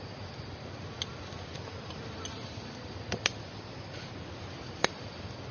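Dry twigs clicking and snapping as they are handled, a few short sharp clicks over near silence, the loudest a close pair about three seconds in.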